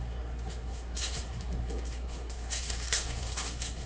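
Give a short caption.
Foil wrappers of Panini Certified football card packs crinkling and tearing as a pack is handled and ripped open, in scattered short crackles over a steady low hum.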